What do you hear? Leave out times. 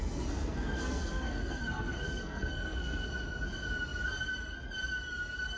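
R46 subway train coming into the station and slowing to a stop, its low rumble easing off.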